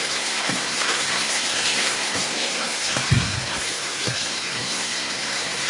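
Onions and chopped tomatoes sizzling in oil in a frying pan as they are stirred with a wooden spoon, a steady hiss with a low bump about three seconds in.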